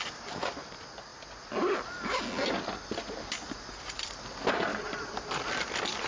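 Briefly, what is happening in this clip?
Metal clattering and scraping as a stainless-steel tray is handled and set down on gravel, with gravel crunching underfoot.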